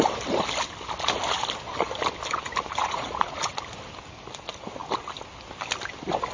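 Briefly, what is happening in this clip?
Hunter rubber wellington boots sloshing and squelching through a muddy puddle in irregular wet steps.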